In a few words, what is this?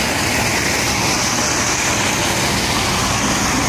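road traffic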